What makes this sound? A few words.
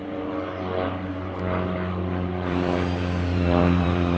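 light aircraft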